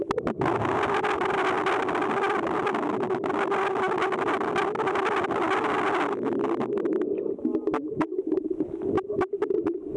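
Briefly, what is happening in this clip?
Water in a swimming pool heard from under the surface: gurgling with a steady hum throughout, and many short clicks and knocks.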